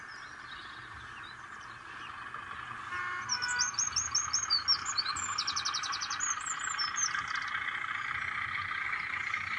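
Birds chirping in quick trills and repeated notes over a steady hiss; the birdsong starts about three and a half seconds in and fades out a few seconds later.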